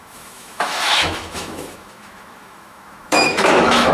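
Elevator car's metal door hardware releasing with a sharp clank and a brief ringing, about three seconds in, after a short rushing noise about a second in. As the door opens, the steady hum of a subway train at the platform comes in.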